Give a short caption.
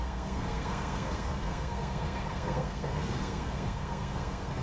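Passenger train running at speed, heard from inside the coach: a steady, even rumble with a few faint clicks from the wheels.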